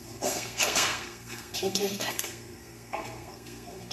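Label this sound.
duct tape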